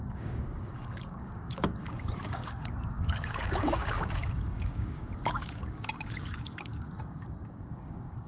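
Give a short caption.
Water splashing and dripping around a pirogue as a dead duck is lifted out of the water and laid in the boat, with a few sharp knocks on the hull.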